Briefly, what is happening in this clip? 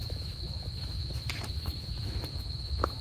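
A steady high-pitched insect trill that runs unbroken, with scattered clicks and rustles of footsteps on leaf litter and a low rumble underneath.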